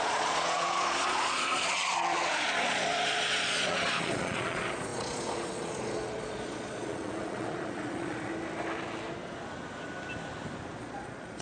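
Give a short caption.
Subaru car drifting on packed snow: the engine revs rise and fall while the tyres spin and slide on the snow.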